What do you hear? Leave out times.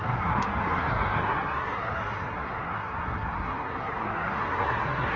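Boeing 777-300ER's GE90 jet engines passing low on landing approach.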